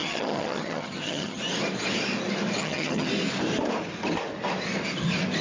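Two brushed-motor RC monster trucks racing on a hard floor: electric motors and gears whining, rising and falling in pitch with the throttle, over a steady rush of tyre and drivetrain noise.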